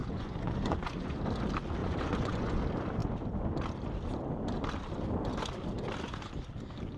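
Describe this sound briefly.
Wind buffeting the microphone on a fast downhill mountain-bike run, over the rumble of the tyres on a dirt forest trail, with scattered sharp knocks and rattles from the bike over bumps.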